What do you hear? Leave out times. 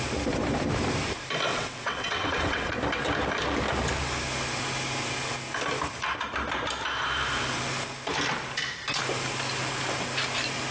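Hand ratchet clicking in short runs, with scattered metal taps, as valve body bolts are backed out of a 700R4 automatic transmission.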